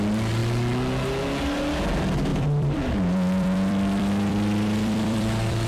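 Racing pickup truck's engine heard from inside the cab, accelerating. The pitch climbs, drops at a gear change about two and a half seconds in, then climbs slowly again.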